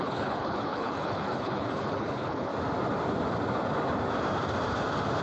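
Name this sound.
surf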